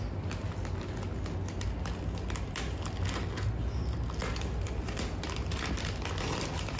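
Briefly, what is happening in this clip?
Gift wrapping paper crinkling and rustling as it is handled and cut open with small scissors, with scattered sharp snips and crackles over a low steady hum.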